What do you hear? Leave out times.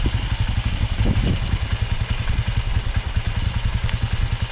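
2005 Royal Enfield single-cylinder motorcycle engine being started.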